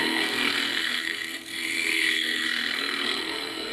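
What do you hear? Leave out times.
Turning tool cutting ash on a spinning wood lathe, hollowing a cup as thin as it can be at the rim: a loud, steady cutting noise whose pitch shifts as the tool moves.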